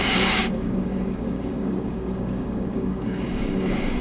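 A person breathing out audibly close to the microphone, twice: one soft hissing breath at the start and another near the end. A faint steady hum runs underneath.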